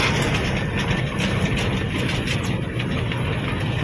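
Heavy truck's diesel engine running steadily with road noise while driving, heard from inside the cab as a low rumble.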